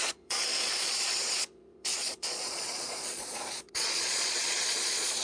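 Compressed air blasting from a blow gun on an air hose, blowing dust out of a server chassis's drive bays. It comes in separate blasts: two very short ones at the start, then longer ones of a second or more with brief breaks between.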